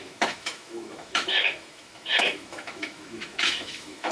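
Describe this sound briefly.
Hard plastic clicking and knocking as parts of a toy dollhouse are handled.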